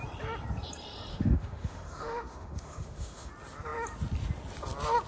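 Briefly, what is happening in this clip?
Geese honking, about half a dozen short, scattered calls, faint, with the low thumps of footsteps on grass underneath.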